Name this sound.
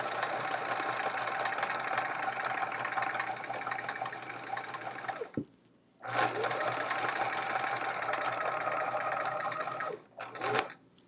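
sewing machine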